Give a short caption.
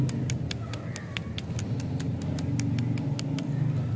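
Crinkly plastic lollipop wrappers crackling with sharp, irregular clicks as the lollipops are handled.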